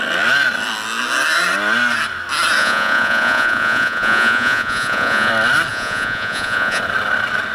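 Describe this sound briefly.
Pit bike engine ridden hard on a dirt track, its note rising and falling again and again as the throttle is opened and shut.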